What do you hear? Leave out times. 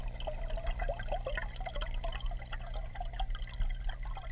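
Muffled pond water heard through a GoPro submerged in a goldfish pond: gurgling and trickling with a steady low hum underneath, and a few sharp knocks. Before the camera goes under.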